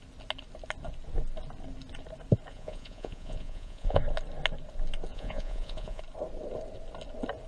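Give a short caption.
Muffled underwater sound through an action camera's waterproof housing while swimming with a speargun: a low steady rumble of water, with many scattered small clicks and a few louder knocks.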